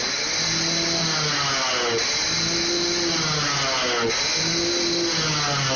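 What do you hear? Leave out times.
Two-stroke motorcycle engine with an aftermarket 2R expansion-chamber exhaust, revved by hand on the stand.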